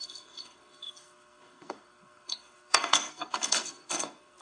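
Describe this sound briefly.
Thin aluminum plates and metal parts clinking and clattering as they are handled and set down on a wooden workbench.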